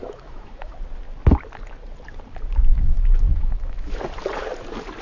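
Water splashing as feet are dipped into the sea over the side of a boat, with a sharp knock about one and a half seconds in and a low rumble before the splash.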